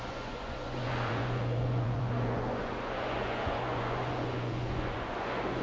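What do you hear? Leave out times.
A vehicle's steady low engine drone under a broad rushing noise.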